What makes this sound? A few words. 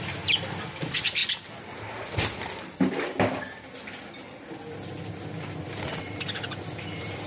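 budgerigar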